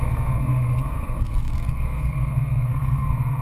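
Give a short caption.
Peugeot 206 GTI S16's four-cylinder engine running hard at speed, heard from inside the cabin together with tyre and wind noise.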